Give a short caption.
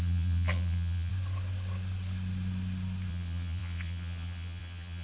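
Steady low hum with a weaker overtone.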